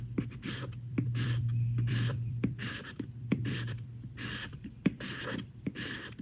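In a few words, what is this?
pencil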